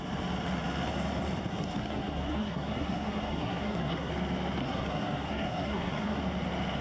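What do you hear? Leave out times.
Daewoo Solar 55VP midi excavator's diesel engine running steadily while the upper structure swings round on its tracks.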